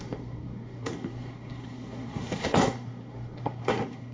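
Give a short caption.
Folding saucer chair's metal frame knocking and clattering on a wooden floor as a toddler drags it along, in irregular clacks with scraping between them.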